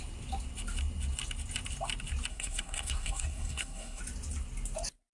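Typing on a Perixx PeriBoard-328 mechanical keyboard with Kailh Brown switches: a quick, uneven run of key clicks that stops abruptly a little over four and a half seconds in.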